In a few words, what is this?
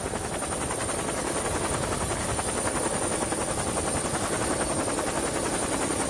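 helicopter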